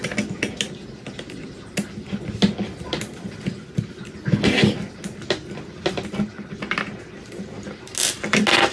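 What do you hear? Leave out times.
Hands taking apart the plastic chassis of a Tamiya TL01 RC car with a screwdriver: scattered clicks, rattles and knocks of plastic parts and the tool, with parts set down on a wooden table.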